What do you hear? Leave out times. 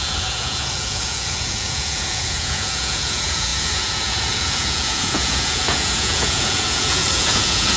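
Two steam tank locomotives running coupled, LBSCR Terrier 72 Fenchurch leading BR Standard 4MT tank 80151 with a train, approaching and drawing alongside. A steady hiss of steam over a low rumble grows louder throughout.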